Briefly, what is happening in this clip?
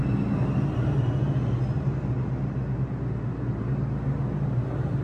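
An R142-series New York subway train on the 4 line braking to a stop at a station platform.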